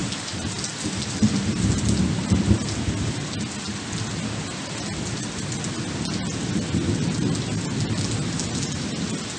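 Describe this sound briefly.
Steady rain falling.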